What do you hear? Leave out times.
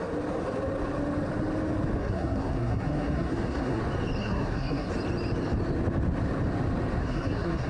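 Go-kart engine running hard, its pitch rising and falling as the kart accelerates and brakes through the corners, with intermittent high-pitched tyre squeal while cornering.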